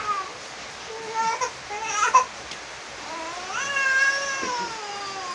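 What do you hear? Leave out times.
A baby crying in short wails that glide up and down.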